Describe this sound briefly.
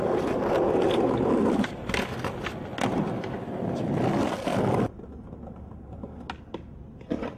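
Skateboard on concrete.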